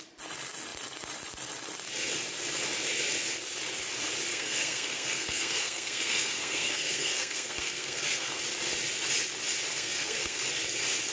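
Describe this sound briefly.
Stick-welding (shielded metal arc) arc crackling and sputtering steadily as a bead is run, with a few brief drop-outs.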